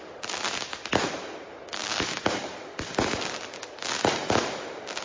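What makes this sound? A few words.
fireworks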